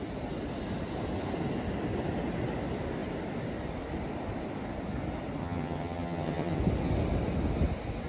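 North Sea surf washing onto a sandy beach, a steady rushing noise, with wind buffeting the microphone and growing louder about six and a half seconds in.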